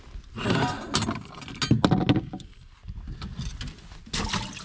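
Knocking and clattering of handling in a boat as a fish is put into the live well, in three short bursts.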